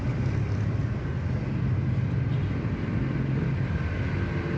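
A motor vehicle engine running steadily, a continuous low rumble with no clear change over the few seconds.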